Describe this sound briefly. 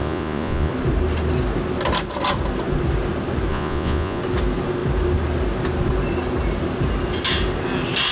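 Wind rumbling on an action camera's microphone over a steady mechanical hum.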